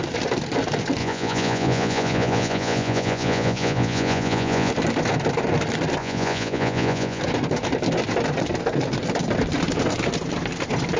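Hail and heavy rain from a supercell thunderstorm pelting down: a dense, steady clatter of countless small hailstone hits over the hiss of the rain.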